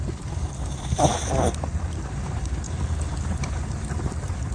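Steady low wind rumble on the microphone, with a short breathy sound in two quick pulses about a second in.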